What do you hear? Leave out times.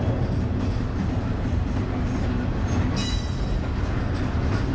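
A CSX train's cars rolling steadily past, a continuous rumble and clatter of wheels on rail.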